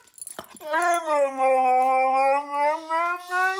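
Husky vocalizing on the "speak" command: a short yip, then one long drawn-out howl that dips and then slowly climbs in pitch.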